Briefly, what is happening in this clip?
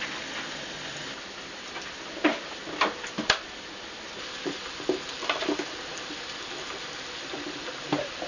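Cooked food sizzling gently in the compartments of a Hauswirt multi-compartment electric pot, a steady hiss with scattered sharp clicks of utensils and containers.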